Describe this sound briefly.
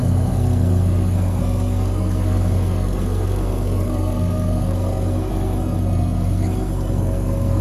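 Two 2021 Ford F-150 Raptors' 3.5-litre twin-turbo V6 engines cold-started together.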